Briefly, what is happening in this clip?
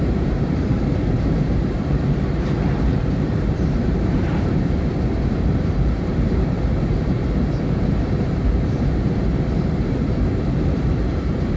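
A vehicle driving at a steady speed: an even, low rumble of road and engine noise with no changes.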